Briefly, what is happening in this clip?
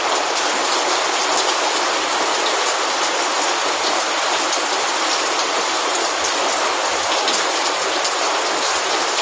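Steady rain falling: an even hiss of many drops, with scattered sharper drop ticks and no let-up.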